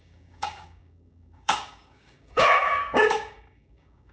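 A dog barking: four short barks, the last two loudest and close together.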